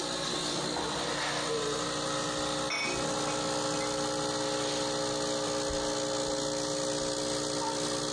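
Francis Francis X3 espresso machine's vibratory pump buzzing steadily while it pulls a shot. A click comes as the brew button is pressed, and another about three seconds in.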